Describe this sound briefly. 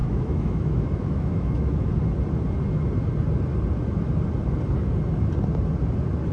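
Steady low rumble of an airliner cabin in cruise: engine and airflow noise, even in level throughout.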